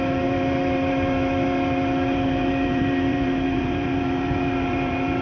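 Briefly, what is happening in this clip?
Steady drone of a ship's machinery, a hum with several held steady tones.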